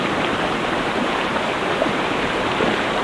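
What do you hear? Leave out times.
Steady, even rushing hiss that does not change, with no distinct clicks, calls or other events standing out.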